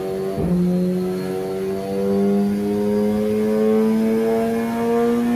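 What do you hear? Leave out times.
2017 Suzuki GSX-R1000R's inline-four engine through a Yoshimura full exhaust system with R11 SQ muffler, run on a dyno.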